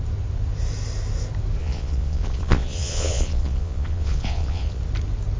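Eating-by-hand sounds: bare fingers tearing spiced fried chicken and working into rice, with three short noisy breaths and a sharp click about two and a half seconds in. A steady low hum runs underneath.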